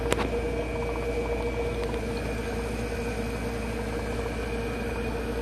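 Steady hum of running aquarium equipment, with a single light click about half a second in.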